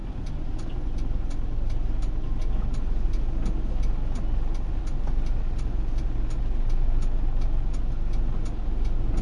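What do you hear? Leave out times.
Inside a Honda Odyssey RA6 driving slowly through floodwater: a steady low rumble of engine and road, with many light ticks of raindrops on the windshield.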